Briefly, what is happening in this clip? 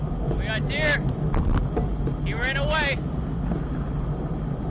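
Steady wind rush and road noise over an action camera's microphone on a moving bicycle.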